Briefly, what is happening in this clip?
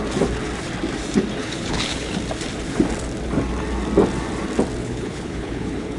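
Steady low machinery hum from moored purse-seine fishing boats.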